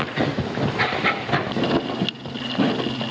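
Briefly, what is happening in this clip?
Bichon Frise dog in a post-bath frenzy, digging and rubbing against sofa cushions: a dense, irregular scrabbling of paws and fur on upholstery fabric.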